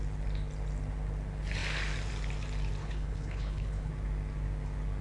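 Breadcrumb-coated potato balls deep-frying in hot oil: a steady bubbling sizzle that swells briefly about two seconds in.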